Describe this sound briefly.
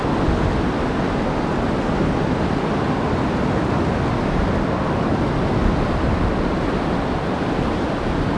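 Whitewater of the Langinkoski rapid on the Kymi river, rushing and churning steadily.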